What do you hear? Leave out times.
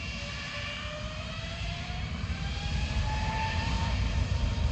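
Jet airliner's turbofan engines spooling up to full takeoff thrust as the takeoff roll begins: several whines rising in pitch over a low rumble, growing steadily louder.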